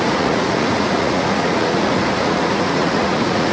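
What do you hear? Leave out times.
A steady, even rushing hiss with nothing standing out in it.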